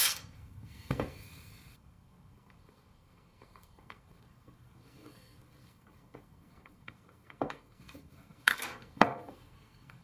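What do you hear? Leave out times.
Cordless drill run in five short bursts into the birch lid of the chest while the clasp hardware is fitted, the last burst the longest. Quieter hand-screwdriver and handling sounds follow.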